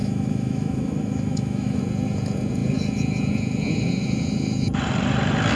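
A vehicle engine running steadily, a low even hum. Near the end, a sudden rise in hiss joins it.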